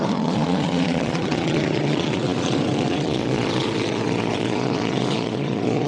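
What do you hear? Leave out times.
Supercharged drag boat engines running hard on the water, a steady high-revving drone whose pitch slides up and down as the boats run and pass.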